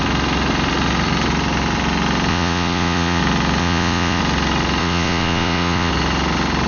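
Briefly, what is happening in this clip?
Longtail boat engine running steadily under way.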